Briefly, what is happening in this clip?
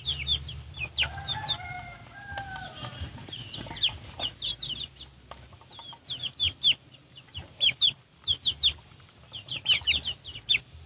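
Muscovy duck and young chickens feeding from the ground: rapid, irregular sharp taps and clicks of beaks pecking and dabbling at food.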